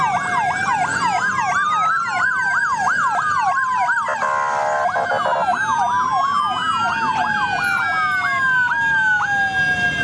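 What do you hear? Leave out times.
Several sirens wailing and yelping over one another, their pitch sweeping up and down, as a column of motorcycles rides past with engines running.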